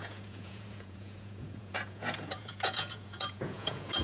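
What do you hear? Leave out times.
Glass beaker clinking and tapping as it is handled and stirred with a metal spatula and a glass thermometer, while agar is dissolved in the hot water.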